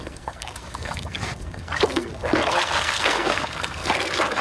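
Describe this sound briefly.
Hooked zander splashing and thrashing at the water's surface as it is played on a spinning rod.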